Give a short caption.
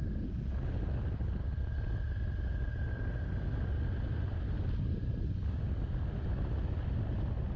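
Kawasaki Ninja 400 parallel-twin motorcycle riding at a steady cruise. Its engine note mixes with wind rushing over the camera microphone.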